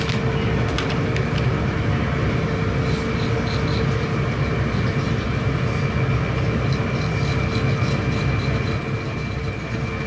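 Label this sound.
machine hum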